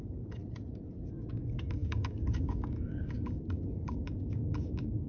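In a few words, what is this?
screwdriver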